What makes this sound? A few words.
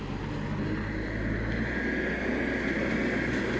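reversing alarm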